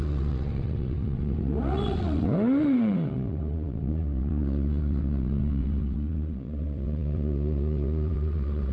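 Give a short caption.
Honda CB1000R's inline-four engine heard from the rider's seat while riding.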